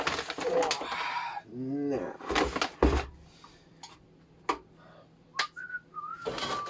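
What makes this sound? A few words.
water tap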